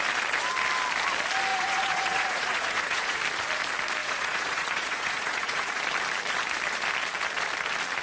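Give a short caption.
A concert audience applauding steadily.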